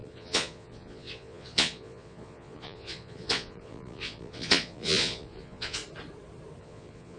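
Playing cards being dealt one at a time onto piles on a table: a series of sharp, irregularly spaced card slaps, with a longer swish of a card sliding a little past halfway.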